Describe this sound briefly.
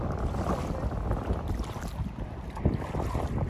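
Wind buffeting the microphone: a loud, rumbling hiss that swells and eases.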